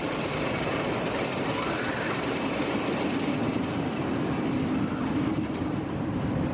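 Rocky Mountain Construction hybrid roller coaster train running along its steel track, close by. It makes a loud, steady rumble of wheels on the rail.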